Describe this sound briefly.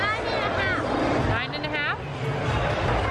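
Restaurant hubbub: high children's voices and chatter over background babble, with a steady low hum underneath.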